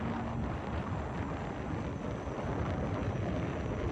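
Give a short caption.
Steady wind rush on the microphone mixed with a vehicle running at an even pace along a paved road.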